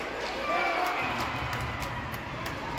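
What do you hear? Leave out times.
Ice hockey game in an indoor rink: scattered voices of players and spectators calling out, over sharp clacks of sticks and puck and thuds against the boards.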